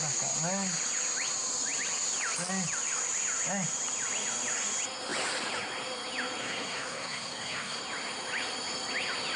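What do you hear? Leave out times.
Rainforest insects calling in a steady high chorus, with many short falling chirps throughout.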